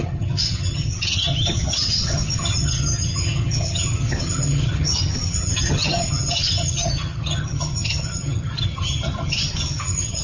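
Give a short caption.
Finches chirping.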